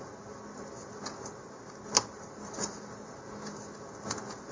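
Light clicks and taps of thin laser-cut wooden pieces being handled and fitted together: a disc being worked down onto three interlocking legs. A handful of separate clicks, the loudest a little over two seconds in.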